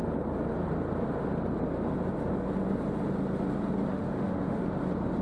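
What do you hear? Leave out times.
Snowmobile engine running steadily under way.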